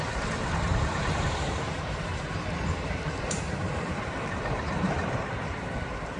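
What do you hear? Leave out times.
Convoy of heavy multi-axle military cargo trucks driving past, their diesel engines giving a steady low rumble with tyre noise.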